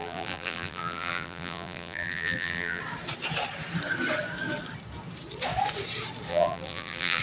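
Dry, gritty sand-and-cement mix with small stones being scooped by hand and let fall, trickling and crunching as it crumbles onto the pile. A few short, high-pitched calls sound in the background.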